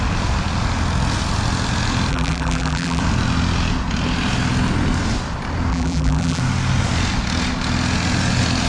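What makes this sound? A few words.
engine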